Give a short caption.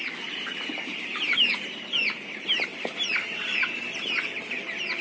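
A flock of 23-day-old broiler chickens peeping continuously, many short, high, falling calls overlapping into a steady chorus.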